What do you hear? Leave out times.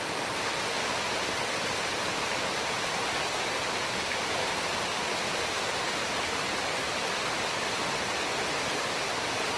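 Mountain waterfall cascading down rocks: a steady, even rush of falling and splashing water.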